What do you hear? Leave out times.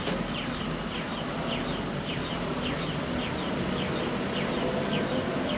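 City street traffic noise, steady.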